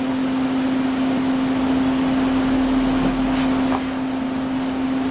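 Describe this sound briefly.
Steady machine-like hum: one constant low tone over an even hiss.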